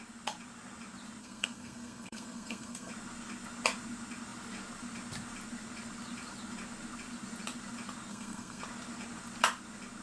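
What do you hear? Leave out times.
Light metallic clicks and taps of a small tool working the bent-over tabs on a clock's brass bezel ring, about ten of them at irregular intervals, over a steady low hum.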